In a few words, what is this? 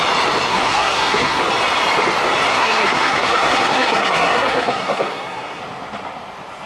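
freight train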